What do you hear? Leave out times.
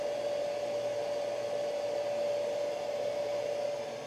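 Commercial reverse osmosis system's high-pressure pump and electric motor running steadily with a constant whine over a rushing hum, the system pressurised to about 150 psi.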